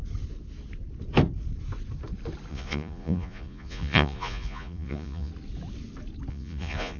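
Wind rumbling on the microphone, with scattered knocks and clatters; the loudest come about one and a half seconds in and about four seconds in.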